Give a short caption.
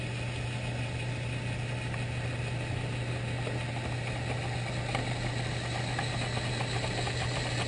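Lego Technic 8043 excavator's Power Functions electric motors and plastic gears whirring steadily as the model runs on its tracks.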